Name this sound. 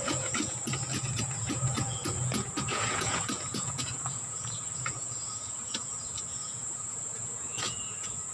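knife on wood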